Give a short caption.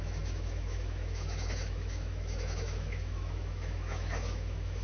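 Graphite pencil scratching across sketchbook paper in short, irregular strokes.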